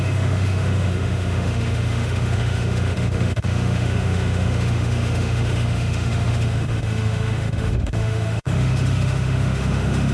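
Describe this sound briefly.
A vehicle's engine running steadily at low speed while it drives along, a constant low drone.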